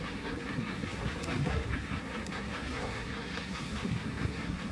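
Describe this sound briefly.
Narrow-gauge steam locomotive standing with a steady hiss of steam over a constant low hum.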